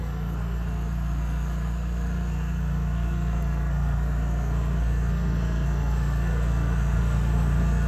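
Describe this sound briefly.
Engine of an RC Mowers remote-control tracked slope mower running steadily as it cuts tall grass.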